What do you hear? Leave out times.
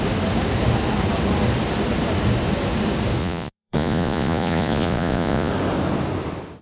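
Gumawang waterfall, about 25 m high, plunging into its pool: a steady rush of water.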